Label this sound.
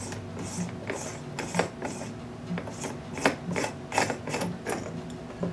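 socket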